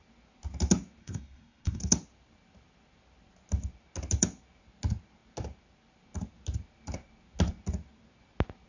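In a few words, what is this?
keyboard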